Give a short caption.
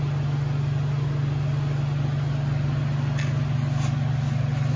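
A steady low hum from a running machine.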